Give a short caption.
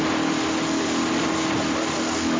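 Motorboat engine running steadily at cruising speed, with wind and water rushing past the boat.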